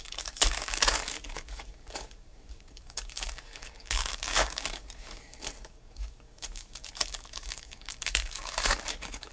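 Foil trading-card pack wrappers crinkling and tearing open in the hands, several crackly rustles with quieter card handling between them.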